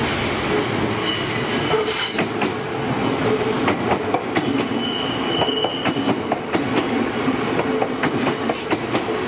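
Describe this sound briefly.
Odakyu Line commuter electric train passing close by over a level crossing: wheels clattering over rail joints in quick clicks, with short high-pitched wheel squeals now and then.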